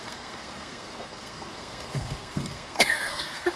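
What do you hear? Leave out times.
Siberian husky chewing a raw chicken wing, with a few soft crunches of bone over a steady background hiss.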